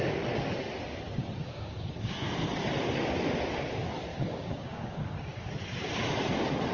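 Small waves washing onto a pebble beach, the wash swelling at the start and again near the end, with wind rumbling on the microphone.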